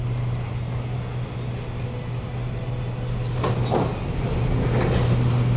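Steady low hum of a stopped Kawasaki Nippon Sharyo C751B metro train at the platform. About three seconds in, the platform screen doors and train doors slide open with a short rush and a few clicks.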